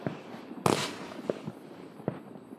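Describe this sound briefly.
An 18-shot, 200 g consumer firework cake firing its shells one after another, with sharp bangs coming in quick runs.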